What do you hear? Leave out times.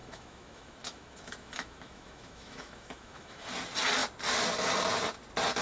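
An adhesive packing sticker being peeled and torn off a cardboard box: small scrapes and clicks.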